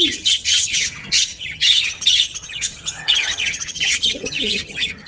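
A colony of budgerigars chattering and chirping: a busy, unbroken stream of short high calls, with a few lower warbling calls at the start and near the end.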